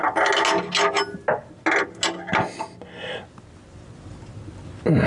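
Steel wrench working an oxygen sensor tight in the exhaust pipe: a quick run of clicks and metal clinks as the wrench is fitted to the sensor's hex and pulled round, then a pause and one louder short burst near the end.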